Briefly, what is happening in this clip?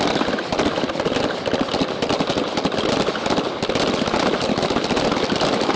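Many pistols firing rapid-fire at once along a firing line. The shots come so fast and overlap so much that they run together into a loud, continuous crackle.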